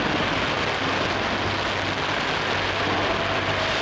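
Fireworks going off around Taipei 101: a steady, dense wash of noise from many shells at once, with no single bang standing out.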